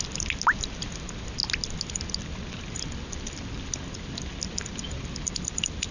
Mestni park, Slovenia - rain, drain, drops
3 August 2012, 20:05